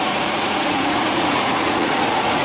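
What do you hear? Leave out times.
Case IH Quadtrac 620 tracked tractor running, its 16-litre six-cylinder diesel engine working as the machine moves across the yard.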